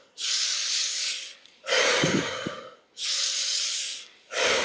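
A woman breathing deliberately and audibly in quick, full breaths: two in-and-out cycles, each breath a hissing rush of air about a second long. It is a demonstration of energising breathwork for someone who feels lethargic.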